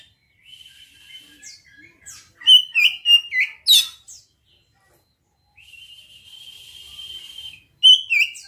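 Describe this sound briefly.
Oriental magpie-robin (kacer) singing.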